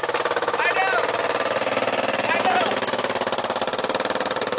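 Four-wheeler (ATV) engine idling steadily with a fast, even pulse, with short bursts of voices over it about a second in and again midway.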